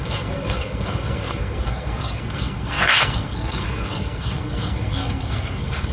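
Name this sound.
spoon scraping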